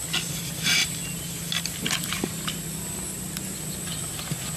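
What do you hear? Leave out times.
A ceramic tile being moved over a hole in sandy ground: a few short clicks and scrapes.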